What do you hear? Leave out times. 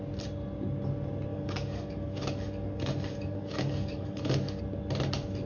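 Kitchen knife cutting red onion on a stone countertop.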